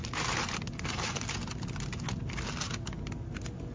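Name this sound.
plastic bag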